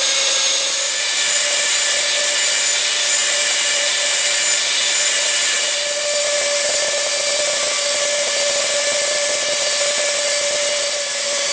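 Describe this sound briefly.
CNC router spindle cutting a polycarbonate sheet, a steady machining noise with the dust-extraction vacuum running.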